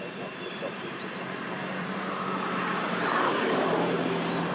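A steady engine drone with a low hum, swelling to its loudest a little under three and a half seconds in and easing slightly after, like an engine passing at a distance.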